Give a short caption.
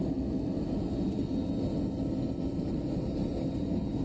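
Steady airliner cabin noise in flight: engines and rushing air heard from inside the cabin, with a constant low hum running under it.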